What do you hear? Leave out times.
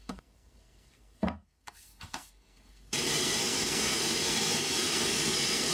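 Quick, rhythmic scratching strokes of a marker tracing an outline on a wooden block, thinning to single strokes.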